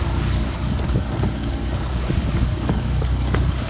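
Wind rumbling steadily on the microphone over water rushing and splashing along the hull of a Hunter 22 sailboat sailing heeled through a light chop.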